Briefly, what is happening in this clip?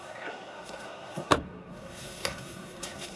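Paper and cardboard handling in a box packed with shredded paper filler: light rustling and small clicks as stickers and a kraft envelope are handled.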